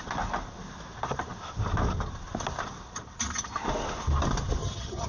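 Scattered clicks, knocks and rustles of a pilot moving about and handling gear in a light aircraft's cockpit with the engine stopped, with a few low thumps a little past the middle and a short metallic clink near the end.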